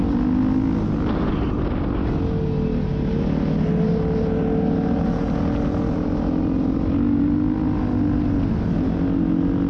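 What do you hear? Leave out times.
Engine of an off-road machine running at speed across sand dunes, its note rising and falling a little with the throttle, under heavy wind rush on the helmet-mounted camera.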